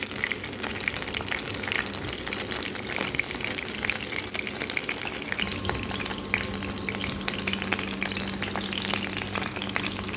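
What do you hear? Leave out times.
Cornstarch-coated chicken pieces shallow-frying in hot oil in a nonstick pan.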